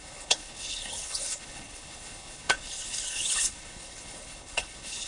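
Wusthof chef's knife drawn across a 5000-grit Kramer glass whetstone in three finishing strokes about two seconds apart. Each stroke is a sharp tick as the blade meets the stone, then a high scraping rasp lasting under a second.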